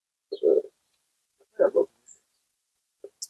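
Mostly silence, broken by two short, quiet vocal hums from a man hesitating, about half a second in and again about one and a half seconds in.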